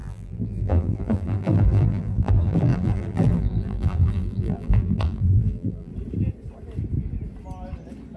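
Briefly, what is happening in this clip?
A horse's hooves striking a trailer's ramp and floor as it walks into a horse trailer.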